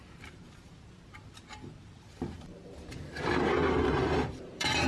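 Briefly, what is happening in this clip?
Hammer blows on the bear trap's steel parts.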